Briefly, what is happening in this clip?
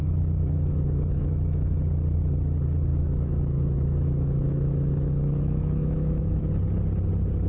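Yamaha MT-07's 689 cc parallel-twin engine running under way.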